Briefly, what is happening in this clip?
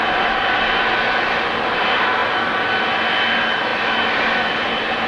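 Widebody twinjet's engines running steadily as the airliner turns onto the runway: a steady jet rumble with several high whine tones held over it.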